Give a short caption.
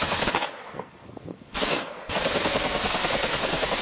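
AK-pattern rifle firing automatic bursts.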